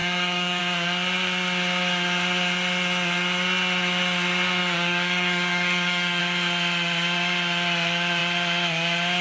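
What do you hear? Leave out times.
Two-stroke chainsaw at full throttle, cutting through the trunk in a felling cut.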